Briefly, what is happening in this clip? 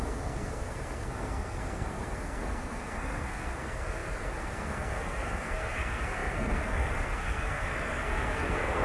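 Airbus A400M's four turboprop engines running as the aircraft lands and rolls down the runway.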